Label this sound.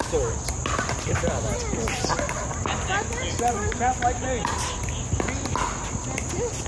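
pickleball paddle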